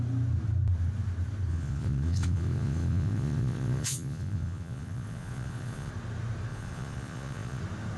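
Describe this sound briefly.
Gas can charging an airsoft gas-blowback rifle magazine through its fill valve.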